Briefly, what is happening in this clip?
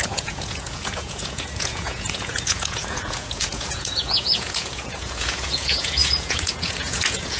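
A litter of Cavalier King Charles Spaniel puppies playing: faint scattered clicks, scuffles and chewing sounds, with a couple of brief high squeaks.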